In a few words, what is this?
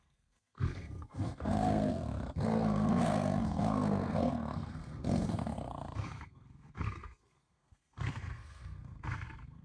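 big cat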